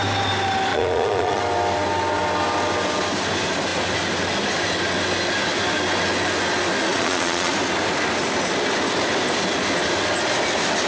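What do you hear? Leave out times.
Diesel freight train approaching, its engine hum growing louder.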